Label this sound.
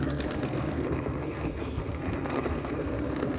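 vacuum cleaner wheels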